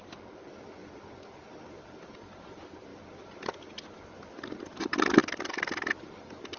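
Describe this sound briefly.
Hand tools being handled on a workbench: scattered metallic clicks and clacks as pliers, a screwdriver and other tools are worked, picked up and set down.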